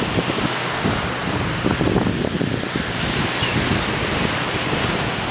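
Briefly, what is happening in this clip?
Steady wash of ocean surf with gusty wind rumbling on the microphone.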